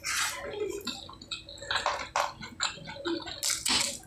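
Eating by hand: chewing and wet mouth smacks, with fingers mixing rice and curry on a steel plate, heard as irregular soft clicks and one sharper click about four seconds in.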